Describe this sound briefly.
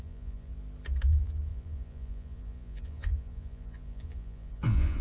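Scattered light clicks of a computer keyboard and mouse, with a few soft low knocks.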